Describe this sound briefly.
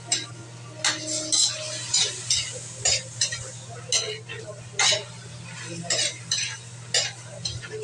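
Spatula scraping and knocking against a metal wok as chicken pieces are stirred, in irregular strokes, with a faint sizzle of frying underneath.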